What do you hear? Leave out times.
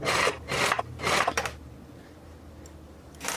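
Fabric being handled at a sewing machine.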